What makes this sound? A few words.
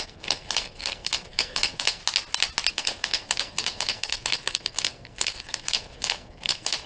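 pen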